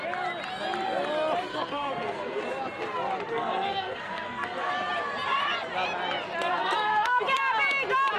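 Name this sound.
crowd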